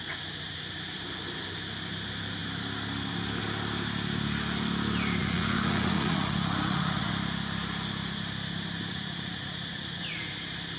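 A motor vehicle engine passing by: a low hum that grows to its loudest about five and a half seconds in and then fades, over a steady drone of insects.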